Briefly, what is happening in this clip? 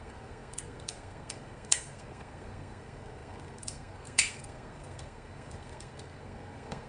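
Scissors snipping through snow crab leg shells, the shells cracking.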